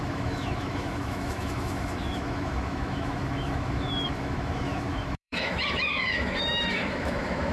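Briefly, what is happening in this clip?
Steady low rumbling background with a scatter of short, faint bird chirps.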